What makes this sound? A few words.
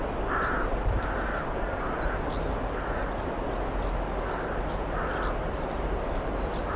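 wind and birds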